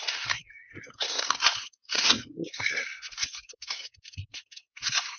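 Paper pages rustling in a series of short, irregular swishes as they are turned over to find a passage.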